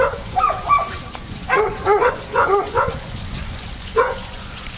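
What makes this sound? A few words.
dog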